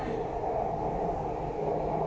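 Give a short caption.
An MRT metro train running steadily along an elevated track, heard from inside the carriage: an even running rumble with one constant low hum.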